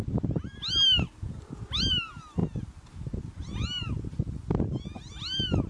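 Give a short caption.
Young kittens mewing.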